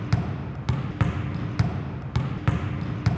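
A basketball being dribbled steadily, each bounce a sharp thud, about two bounces a second.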